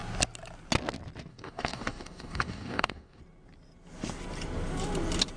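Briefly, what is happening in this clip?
Scattered light clicks and crackles.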